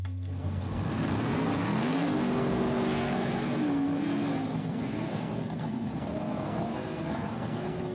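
Drag racer doing a smoky burnout: the engine revs hard over a roar of spinning tyre. Its pitch climbs about two seconds in, holds high with some dips, and rises again near the end.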